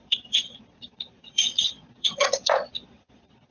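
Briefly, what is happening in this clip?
Irregular clicking and tapping of a computer mouse and keyboard.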